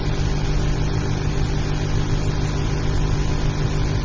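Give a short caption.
Loud, steady hiss with a constant electrical hum, unchanging throughout and with no distinct events: the background noise of an old film soundtrack.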